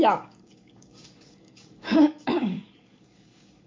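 A young child's voice: a short vocal sound right at the start, then two brief, louder vocal sounds about two seconds in, with a quiet room between them.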